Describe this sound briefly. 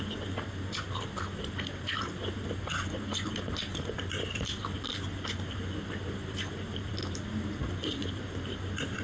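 Close-miked chewing of fried chow mein noodles: many small, sharp wet mouth clicks, with a fork clinking and scraping against the plate.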